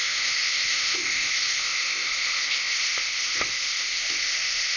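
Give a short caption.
Ginger-garlic paste sizzling in hot oil with mint leaves and green chillies, a steady frying hiss, while a metal spatula stirs and scrapes the metal pot.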